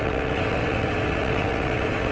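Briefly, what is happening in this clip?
Steady electrical hum with an even hiss and no distinct events: room tone.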